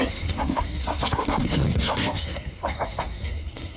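Hens clucking softly in a coop, with scattered scraping clicks and a loud low thump about one and a half seconds in.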